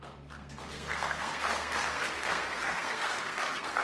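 Audience applauding, swelling about a second in and holding strong.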